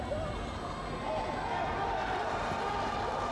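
Football stadium ambience from a thin crowd, with faint distant shouting voices. A single thud near the end is the ball being struck for a shot on goal.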